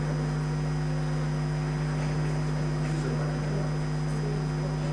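Steady low electrical hum on the chamber's sound system, one unchanging tone with overtones, over faint room noise.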